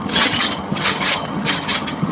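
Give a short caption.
Garden trampoline thudding and rattling as someone bounces on it: irregular knocks.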